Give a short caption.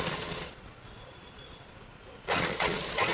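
Sewing machine stitching a seam in garment fabric.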